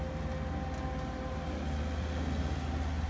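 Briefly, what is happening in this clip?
Bobcat skid-steer loader's diesel engine running steadily as the machine drives and works its bucket, the engine note shifting a little over time.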